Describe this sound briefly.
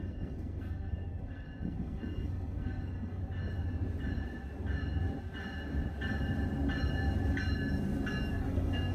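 New Mexico Rail Runner Express commuter train running past the platform with a steady low rumble.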